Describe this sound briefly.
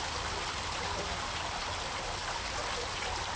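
Water running steadily through a garden fountain and its open stucco channel, a continuous trickling and splashing.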